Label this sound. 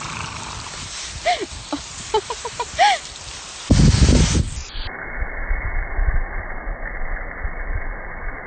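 garden hose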